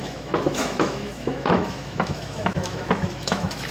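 Whole milk glugging out of an upturned plastic gallon jug into a galvanized trash can full of crushed Oreos and ice cream, in irregular gulps about two or three a second.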